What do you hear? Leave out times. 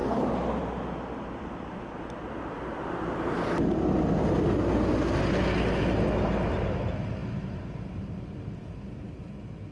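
Motor vehicles passing by on a road one after another.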